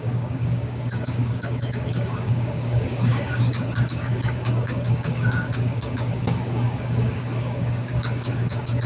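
Laptop keyboard typing in three short bursts of quick key clicks, over a steady low electrical hum.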